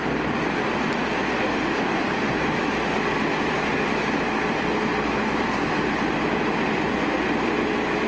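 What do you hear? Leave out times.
Steady running noise of a train coach pulled by steam locomotive C58 239, heard from inside the carriage: a continuous rumble and rattle of wheels on track.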